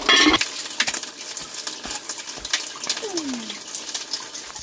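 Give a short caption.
Fish being cleaned by hand in a metal pot and plastic basin under running water.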